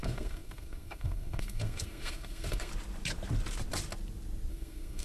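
A string of sharp clicks and knocks in a boat as a small bass is swung aboard and handled, over a faint steady hum.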